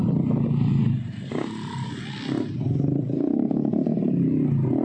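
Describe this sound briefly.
Trail motorcycle engines revving unevenly, the pitch rising and falling as the bikes labour through mud under loads of grain sacks.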